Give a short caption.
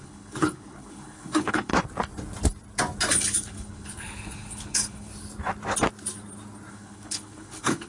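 Boat motor idling steadily, with scattered clinks and several sharp knocks of dive gear and metal on the aluminium boat as a diver climbs aboard.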